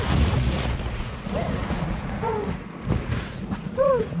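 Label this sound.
paraglider wing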